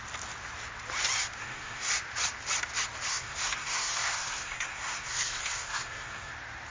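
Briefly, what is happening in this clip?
Cloth rod sleeve being handled as a two-piece surfcasting rod is drawn out of it.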